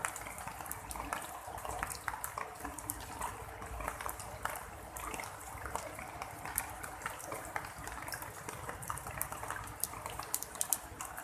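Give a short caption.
Rain falling, with many separate drops tapping on broad leaves and wet gravel over a steady hiss.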